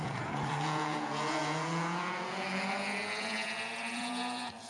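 Rally car engine driven hard, its pitch falling and rising again as the throttle is worked. The sound drops suddenly in loudness near the end.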